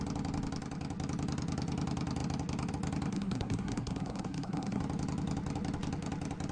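2021 Indian Scout Bobber's V-twin idling steadily through York GP-style shorty slip-on mufflers, moments after starting. Loud, measured at 85 decibels at about 20 feet.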